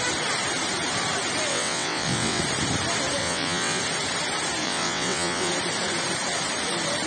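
Water rushing and spraying through the temporary steel closure set in the gap of a broken dam floodgate: a steady hiss of water, leaking past the makeshift closure, that cuts in abruptly just after the start.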